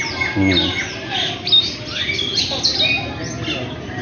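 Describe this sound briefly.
Many birds chirping and calling at once in short, overlapping calls.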